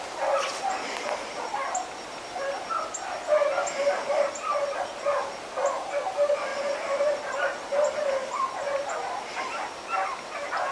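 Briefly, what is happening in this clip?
Pack of rabbit dogs barking and yipping faintly as they run a rabbit through the brush, many short calls overlapping.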